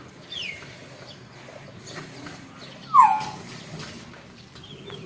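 Nias hill myna calling: a few short whistles that slide down in pitch, the loudest a sharp downward-gliding call about three seconds in, with fainter ones before and after.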